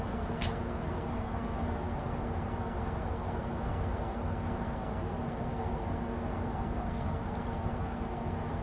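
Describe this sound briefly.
A standing diesel commuter train idling at a station: a steady low rumble with a constant hum.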